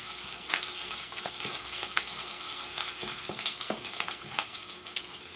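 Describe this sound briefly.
Corned beef hash sizzling in a frying pan as its oils cook off and it crisps, with repeated scrapes and taps of a wooden spoon stirring it.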